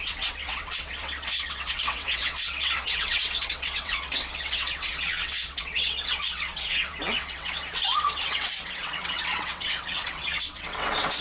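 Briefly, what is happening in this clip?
Small birds chirping and squawking in short, quick calls scattered throughout, over a steady low hum.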